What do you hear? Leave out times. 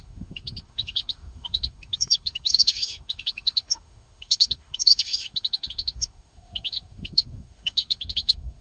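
European goldfinch singing.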